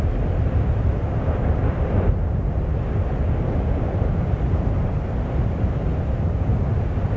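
Steady deep rumble of an erupting volcano, the lava-filled crater of Fagradalsfjall churning and spilling over.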